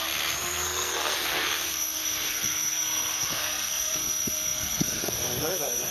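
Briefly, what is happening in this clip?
Align T-Rex 550e electric RC helicopter in flight: a steady high-pitched motor and rotor whine whose pitch shifts slightly as it manoeuvres.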